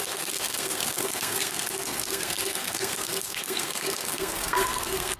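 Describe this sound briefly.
Steady rain falling.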